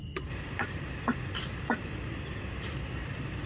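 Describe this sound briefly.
Crickets chirping in a steady, rapidly pulsed high trill.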